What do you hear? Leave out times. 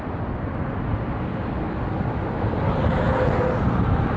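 Road traffic on a city boulevard.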